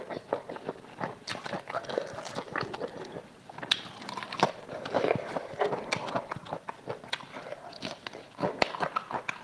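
Close-miked chewing of fried chicken and rice: wet mouth smacks and crunching, many short sharp clicks coming irregularly throughout.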